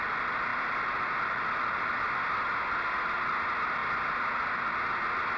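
Wright Stander stand-on mower's Kawasaki FS600V V-twin engine running steadily at full throttle while the deck cuts through dry leaves, a loud, even rushing drone.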